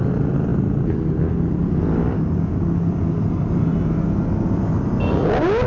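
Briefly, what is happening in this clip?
Several motorcycles running together, including the Ducati Monster 695's air-cooled L-twin, with the engine pitch rising and falling as they accelerate and ease off.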